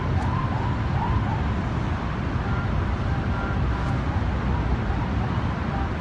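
An emergency-vehicle siren rising and falling about twice a second, fading out within the first couple of seconds, over a steady low outdoor rumble.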